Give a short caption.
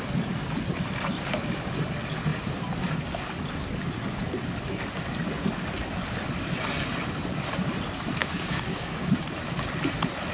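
Motorboat running slowly, with wind buffeting the microphone and the wash of water, a steady low rumble throughout.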